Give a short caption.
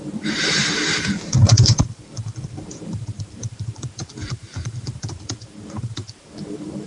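Computer keyboard typing.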